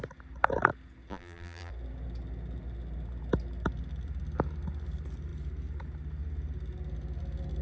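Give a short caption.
Low steady humming rumble with a fast, even pulsing: the unexplained noise coming from the corner by the window.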